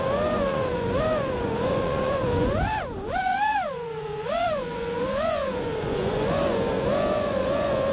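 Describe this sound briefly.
Brushless motors and propellers of a 230-size FPV racing quadcopter, picked up by its onboard camera. A buzzing whine rises and falls in pitch with the throttle throughout.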